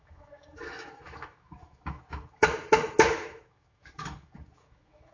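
Steel cooking pot and colander clattering and knocking as boiled rice is scooped and layered by hand: a few short metallic knocks with a little ringing, the loudest cluster about two and a half seconds in and a smaller one near the end.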